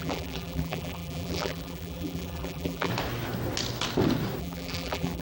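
Fighting sticks clacking together in about a dozen sharp, irregularly spaced knocks as two sparring partners tap rather than strike hard, over a steady low hum.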